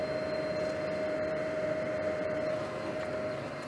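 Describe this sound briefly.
Steady machine whine on one tone over a hiss from running soldering-bench equipment.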